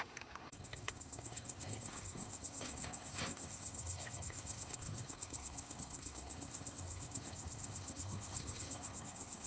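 Cricket chirping in a steady, fast-pulsing, high-pitched trill that starts suddenly about half a second in.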